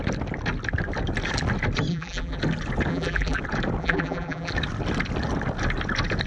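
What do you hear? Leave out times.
Water rushing and splashing against the hull of a radio-controlled Laser sailing boat as it heels through choppy waves, picked up close on its deck, with wind buffeting the microphone. The noise is continuous and loud, broken by frequent short splashes.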